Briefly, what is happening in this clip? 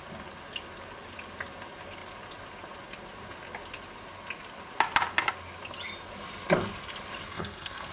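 Chopped vegetables sizzling in a hot pot as they are pushed off a plate with a wooden spatula.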